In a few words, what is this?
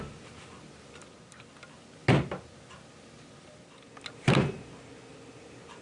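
knock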